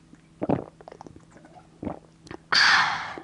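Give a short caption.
A few faint clicks and soft rustles.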